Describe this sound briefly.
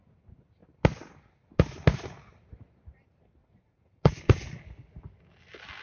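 Aerial firework shells bursting overhead: about eight sharp booms at irregular intervals, two of them in quick succession, each trailing off in an echo.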